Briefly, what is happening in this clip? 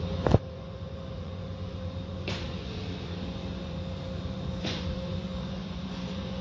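Automatic tunnel car wash heard from inside the car: a steady machinery hum.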